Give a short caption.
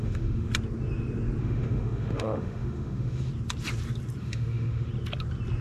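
A boat motor running at low speed with a steady low hum, and scattered sharp clicks and ticks over it.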